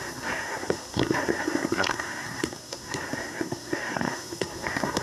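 Paintball markers firing: scattered, irregular sharp pops, some faint, about a dozen in all, with soft hissing breaths in between.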